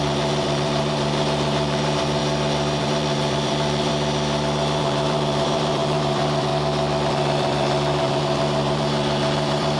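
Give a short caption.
An engine running at a steady speed: a constant drone that holds one pitch throughout.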